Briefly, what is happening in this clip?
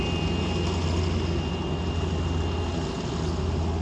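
Embraer ERJ-145 regional jet taxiing, its two rear-mounted Rolls-Royce AE 3007 turbofans at low taxi thrust.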